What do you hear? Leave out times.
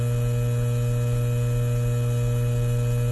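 Low, steady electrical hum on the audio feed.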